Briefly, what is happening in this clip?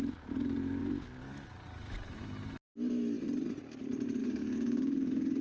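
Dirt bike engine heard from on the bike, its revs rising and falling in repeated surges with the throttle.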